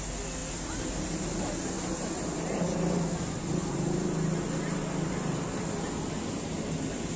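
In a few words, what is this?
street ambience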